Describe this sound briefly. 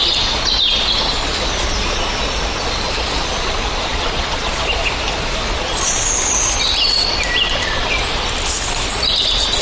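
Birds chirping in short, repeated calls over a steady background hiss.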